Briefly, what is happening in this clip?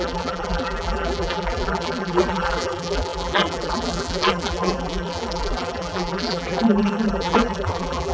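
Cabbage, carrots and chicken stir-frying in a stainless steel pot: a steady sizzle, with a wooden spatula scraping and knocking against the pot a dozen or so times at irregular intervals.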